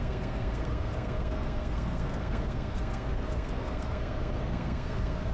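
Steady low machine hum with one constant tone, under faint, scattered snips of grooming shears trimming a dog's coat.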